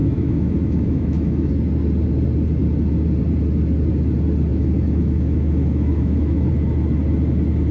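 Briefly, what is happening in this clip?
Cabin noise of a Boeing 737-800 climbing out after takeoff, heard from a window seat over the wing: a steady, loud rumble from its CFM56-7B engines and the airflow.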